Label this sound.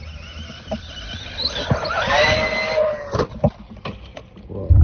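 RC car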